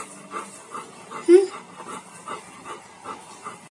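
Golden retriever panting steadily, about three breaths a second, with one short, loud whimper about one and a half seconds in. The sound cuts off just before the end.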